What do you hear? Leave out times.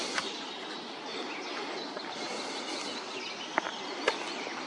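Outdoor marsh ambience.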